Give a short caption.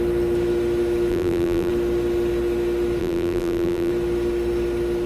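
Steady droning tone held on one low pitch with overtones, a sustained soundtrack drone that slowly fades.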